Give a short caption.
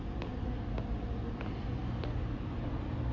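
Steady low outdoor rumble with a few faint, sharp clicks scattered through it.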